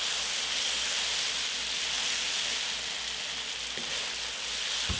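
Chicken and sesame sauce sizzling with a steady hiss in an electric wok on high heat, stirred with a wooden spoon, as the cornstarch in the sauce thickens. A short low thump comes about four and a half seconds in.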